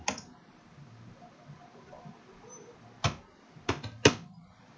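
Keystrokes on a computer keyboard: one click just after the start, then after a pause of about three seconds a quick run of three or four sharper clicks, the last the loudest.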